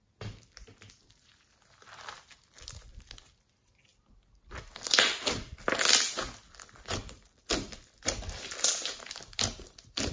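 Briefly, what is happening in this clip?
Glossy slime mixed with beads and glitter being squished, pressed and stretched by hand: a string of irregular squishes of varying loudness.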